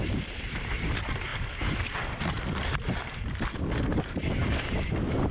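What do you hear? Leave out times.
Wind rushing over the camera's microphone during a fast mountain bike descent on a dirt trail, with the tyres rolling over dirt and roots and the bike's chain and frame rattling at each bump.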